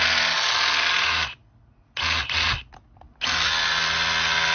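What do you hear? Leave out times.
Hilti TE 4-22 Nuron cordless rotary hammer run without load in trigger bursts.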